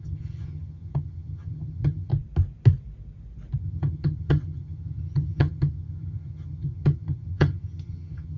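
An ink pad dabbed repeatedly onto clear stamps held in a stamping platform: light, irregular taps, a couple of dozen of them.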